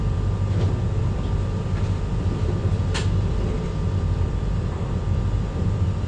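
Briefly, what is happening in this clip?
Steady low rumble inside the driving cab of a VIRM double-deck electric multiple-unit train.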